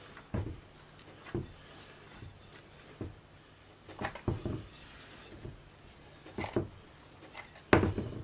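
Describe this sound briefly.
Gloved hands kneading and squeezing soft cookie dough in a glass mixing bowl: quiet squishing with scattered knocks against the bowl.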